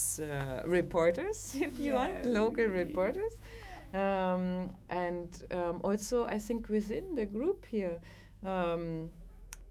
Radio Wezhira, Masvingo, Zimbabwe - Studio workshop conversation...
The recording pictures part of a workshop meeting with four of the young women members of the studio team. Sharon Mpepu, Thabeth Gandire, Chiedza Musedza, and Ivy Chitengedza are coming to the community radio and studio practice from varied professional backgrounds, but now they are forming an enthusiastic team of local journalists. Chiedza, who already came from media practice to the community radio, begins describing a situation they recently faced while gathering information in town… the others join in…